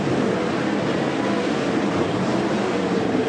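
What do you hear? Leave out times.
A field of World of Outlaws winged sprint cars running laps on a dirt oval, their 410 methanol V8s blending into one loud, steady engine din heard from the grandstand.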